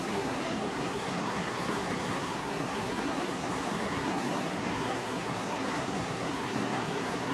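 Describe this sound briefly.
Mountain stream rushing over boulders in small whitewater rapids: a steady, unbroken water noise.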